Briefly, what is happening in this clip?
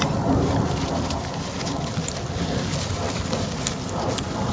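Rain falling on the leaves and ground, with scattered small ticks of drops over a steady low rumble.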